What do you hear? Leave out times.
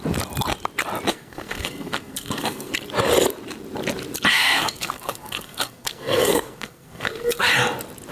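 A person chewing and biting food right at a clip-on microphone, with many short crunches and wet mouth sounds.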